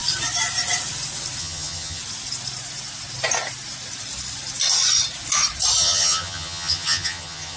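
Wire spider skimmer clinking against a kadai and a steel plate as fried taro pieces are lifted out of the hot oil and tipped onto the plate, over a faint sizzle of the oil. A handful of sharp metal clinks come in the second half.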